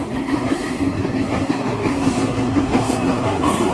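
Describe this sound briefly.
O-gauge model train with a brass Dreyfuss Hudson locomotive running on three-rail track: a steady rumbling hum with fine clicking of wheels over the rails.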